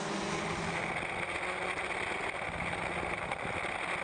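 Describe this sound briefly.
Formula 1600 open-wheel race cars accelerating hard at a rolling race start.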